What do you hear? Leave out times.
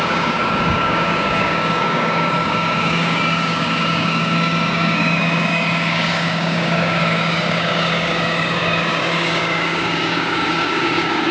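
Jakadofsky Pro 6000 model gas turbine powering a large radio-controlled scale Aérospatiale Gazelle helicopter in flight.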